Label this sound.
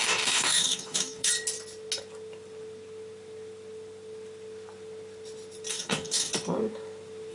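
teaspoon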